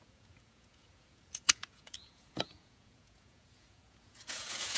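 Pruning shears snipping thin bamboo sticks: a few sharp clicks a little over one and a half seconds in, the loudest near the start of the group. Near the end a plastic produce bag starts to crinkle.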